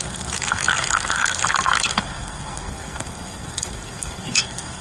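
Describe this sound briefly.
Hot stock poured from an enamel kettle into a cast-iron pot.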